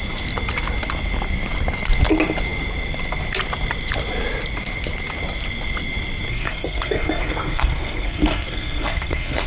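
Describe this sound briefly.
Night insects trilling without a break: a fast, evenly pulsing high chirr, with two fainter steady tones beneath it. Scattered soft clicks and mouth sounds come from people eating with their hands.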